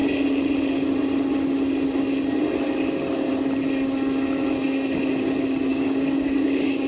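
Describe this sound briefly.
Electric motor and propeller of a HobbyZone Glasair RC plane in flight, heard from the on-board camera: a steady hum that holds one pitch.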